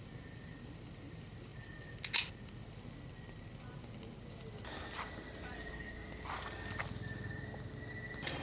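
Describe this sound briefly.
Night insects, crickets, trilling steadily in a continuous high pitch.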